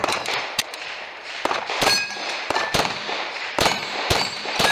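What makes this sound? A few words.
gunshots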